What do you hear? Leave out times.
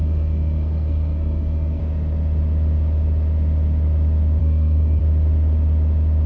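Aquila single-engine light aircraft's piston engine and propeller droning steadily, heard inside the cockpit at climb power after takeoff.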